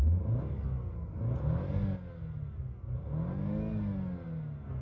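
A BMW car's engine revved twice while in park, the pitch climbing and falling back with each rev, the revs reaching about 6,000 rpm.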